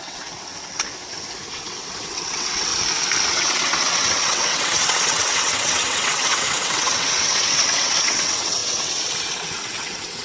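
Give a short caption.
Water gushing out of a burst dam overflow pipe.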